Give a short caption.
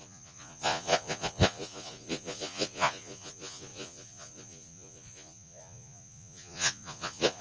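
Half-roasted grey clay chunks crushed between the fingers, giving quick sharp crisp crunches in three bouts with short pauses between. A faint steady high-pitched whine sits underneath.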